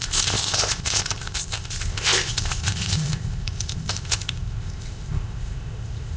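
Plastic wrapper of a baseball card pack crinkling and tearing as it is ripped open by hand, with dense crackles that thin out about four and a half seconds in.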